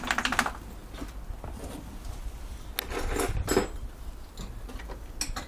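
Pet bowls clattering on concrete as the dog knocks them about: a quick run of rattling at the start and another about two and a half seconds in, with odd single knocks in between.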